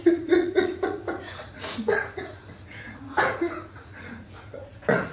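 A man and a woman laughing. Quick breathy chuckles come first, then a few separate breathy bursts of laughter about a second and a half apart.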